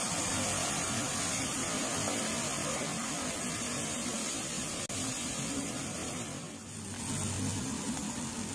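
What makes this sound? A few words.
sizzling grill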